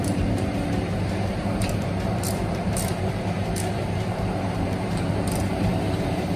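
A few light metallic clicks from a screwdriver and screws being worked on the underside of a planetary mixer's head, over a steady low hum.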